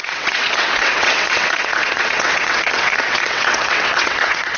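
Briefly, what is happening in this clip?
Audience applauding.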